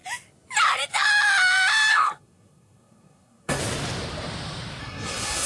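An anime character's voice crying out in a strained, drawn-out groan. After a short pause it gives way to a sudden rushing noise that sets in abruptly and slowly fades.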